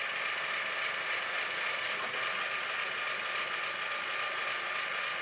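Union BFT125/5 horizontal boring and facing machine running with its spindle at a middle-range speed: a steady mechanical drive sound with a constant high whine over it.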